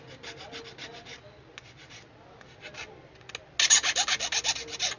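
Rapid rasping strokes of a file or abrasive on a small repaired plastic printer part, smoothing it down. The first strokes are faint. About two-thirds of the way in come a loud run of quick strokes, about nine a second, which stop just before the end.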